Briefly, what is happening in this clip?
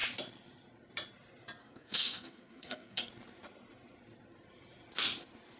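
Cutters snipping the ends off a new steel cotter pin fitted through the axle nut.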